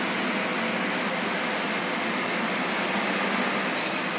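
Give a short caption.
Tour bus idling at close range.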